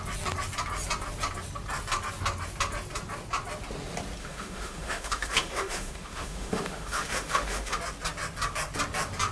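Hand trigger spray bottle of multipurpose cleaner squirting onto shower tiles, a rapid run of short hissing sprays, several a second, kept up throughout.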